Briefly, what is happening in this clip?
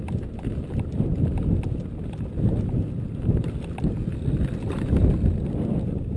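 Mountain bike descending a rough dirt and rocky trail at speed: tyres over dirt and stones, the bike rattling with constant knocks and clicks, and wind rushing over the microphone.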